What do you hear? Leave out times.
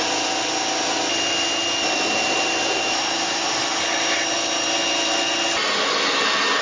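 Small electric pressure washer running: a steady motor whine over the hiss of the water jet spraying the aluminium intake manifold.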